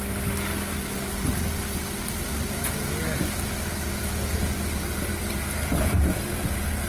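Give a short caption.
Jeep Wrangler engine idling and taking short bursts of throttle as it crawls over rock ledges.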